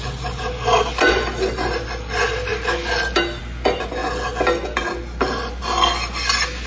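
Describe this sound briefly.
A slotted spatula scraping and sliding across the nonstick surface of a Ninja Foodi Neverstick fry pan, working under a frying egg and turning it over.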